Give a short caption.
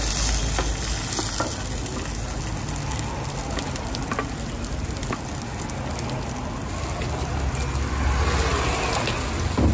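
Food sizzling as it fries on a hot cooking surface, a steady crackling hiss that swells now and then.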